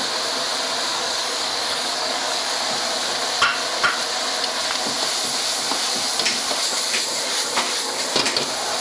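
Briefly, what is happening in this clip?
Water mimosa stir-frying in a steel wok: steady sizzling, with a metal ladle scraping and clanking against the wok.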